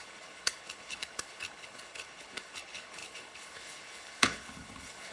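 Light, scattered clicks and scrapes of two metal putty knives being handled, their blades crusted with dried adhesive and plaster, with one louder knock about four and a half seconds in.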